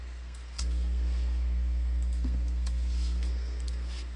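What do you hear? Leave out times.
Scattered faint clicks of a computer mouse over a steady low electrical hum.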